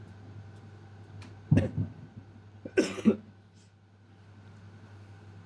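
A man coughing and clearing his throat in two short fits, about one and a half and two and a half seconds in, over a steady low hum.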